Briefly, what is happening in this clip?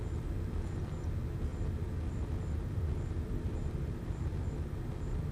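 Steady low rumble of background room noise.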